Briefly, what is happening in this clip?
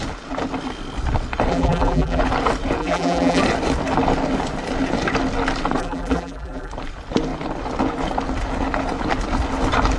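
Trek Slash 8 full-suspension mountain bike descending a loose, rocky trail: tyres crunching over rock and gravel, with the chain and parts clattering on every bump and wind buffeting the microphone.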